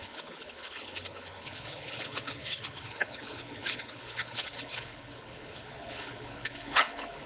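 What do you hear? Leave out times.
Hands handling a sheet of thin plastic photosensitive dry film and tape on a cutting mat: scattered light clicks, taps and rubbing over a faint low hum.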